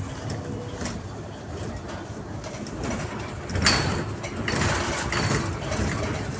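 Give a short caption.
Irisbus Citelis city bus on the move, heard from inside near the front door: steady low engine and road rumble with a faint whine.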